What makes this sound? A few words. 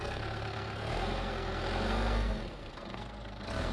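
truck engine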